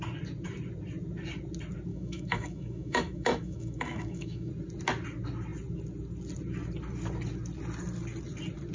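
Kitchen tongs pulling apart fork-tender pot roast in its broth: soft wet squishing, with sharp clicks of the tongs, three close together about two and a half seconds in and one more about four and a half seconds in.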